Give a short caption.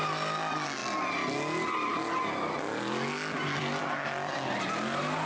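Cadillac CTS sedan doing donuts.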